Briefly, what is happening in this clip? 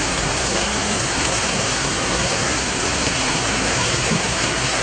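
Heavy rain pouring steadily onto a flooded street, a dense even hiss.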